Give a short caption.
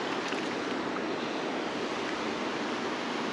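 Steady rush of river water pouring over small rock-ledge cascades.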